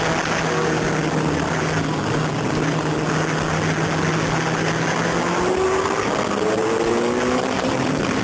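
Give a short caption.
Sport motorcycle engine under way at speed, heard through heavy wind rush on the onboard microphone.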